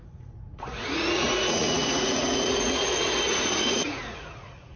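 Electric mixer beating macaron meringue after a drop of food colouring is added: a brief knock at the start, then the motor whirs up about half a second in with a rising whine, runs steadily for a couple of seconds and cuts off, fading out shortly after.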